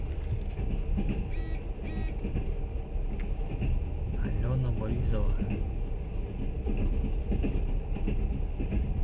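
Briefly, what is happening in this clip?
Steady low rumble inside a standing passenger train carriage.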